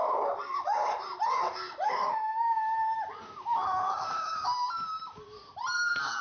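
Two women laughing and squealing in high-pitched shrieks during a playful tussle, with one long held squeal in the middle.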